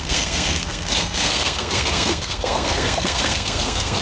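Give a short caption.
Wind rumbling on the microphone over a steady outdoor hiss, with a few brief crackles.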